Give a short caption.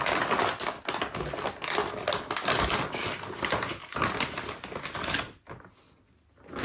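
Packaging being unpacked by hand.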